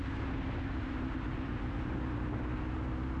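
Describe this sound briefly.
Motorcycle engine running at low road speed, its pitch climbing and falling again several times as the throttle is opened and closed, over a steady rush of wind and road noise.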